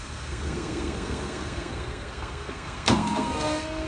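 Oil-hydraulic heat press with a pull-out worktable in operation, running with a low steady mechanical noise. About three seconds in comes one sudden loud clunk as the table reaches its position under the heating plate. A steady pitched whine follows, as the hydraulics begin pressing the heat plate down.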